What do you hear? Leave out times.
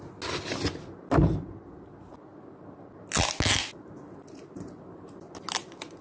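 Masking tape being pulled off the roll and torn in a series of separate rips, with paper sheets rustling as they are laid down and pressed flat.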